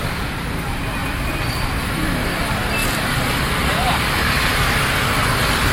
Zhongzheng St., 羅東鎮仁和里 - traditional market
Traffic Sound, walking in the traditional market
Sony PCM D50+ Soundman OKM II
Yilan County, Taiwan, 27 July 2014, 10:33